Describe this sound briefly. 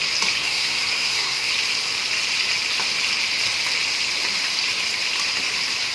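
Chicken pieces shallow-frying in oil in a wok: a steady sizzle with scattered short, sharp pops and clicks.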